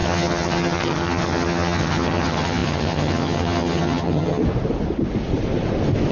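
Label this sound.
ocean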